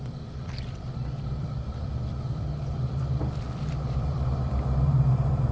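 A low, steady droning hum that slowly grows louder.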